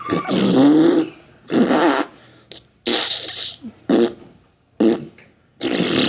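Rough, raspy vocal noises from boys instead of words: grunts and raspberry-like blurts in about six short bursts.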